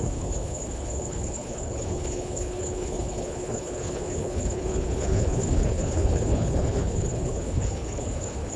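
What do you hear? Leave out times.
Bush ambience: a steady high-pitched insect trill.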